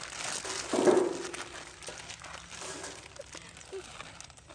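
Plastic instant-noodle packets crinkling and rustling as they are handled and opened, with a short louder sound about a second in.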